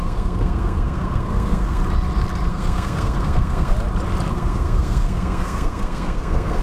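Wind rumbling on the microphone over a fishing boat's running motor, with a faint steady whine.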